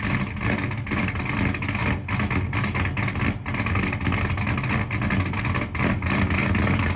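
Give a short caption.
GM LS V8 truck engine with a Brian Tooley Racing Stage 4 truck cam, cold-starting.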